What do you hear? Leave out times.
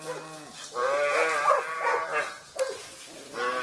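Cow bellowing.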